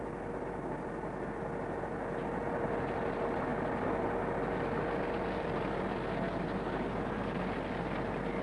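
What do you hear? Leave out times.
Steady machinery noise with a constant hum as a ship loader pours copper concentrate down its chute into a ship's hold.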